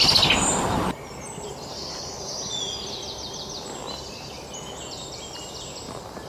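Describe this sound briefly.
Small birds chirping, many short high calls overlapping without pause.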